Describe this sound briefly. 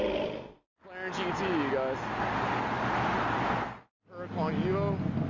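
Supercar engines in a string of short clips separated by abrupt cuts. First a Lamborghini Aventador's V12 accelerates past.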